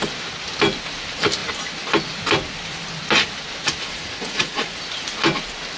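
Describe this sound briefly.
Kitchen knife slicing tomatoes on a plastic cutting board.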